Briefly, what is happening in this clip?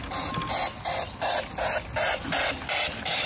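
Miniature ride-on steam wagon chuffing as it drives.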